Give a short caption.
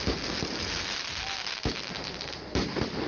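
Klasek Signature Range 36-shot, 30 mm consumer fireworks cake firing its shots in quick succession.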